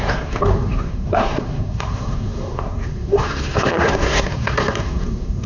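Handling noise from unpacking a folded photo light box: scattered light taps, knocks and rustles of its panels, with a short busier patch about three and a half seconds in.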